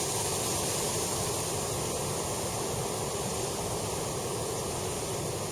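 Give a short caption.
Heavy surf breaking and churning over rocks on a rocky shore, a steady loud wash of water.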